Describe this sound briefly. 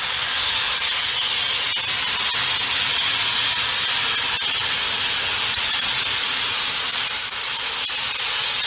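Steam locomotive 46115 'Scots Guardsman', an LMS Royal Scot class 4-6-0, blowing off steam.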